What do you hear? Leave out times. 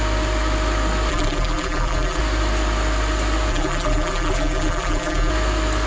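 Kale harvester machinery running with a steady low drone and mechanical hum.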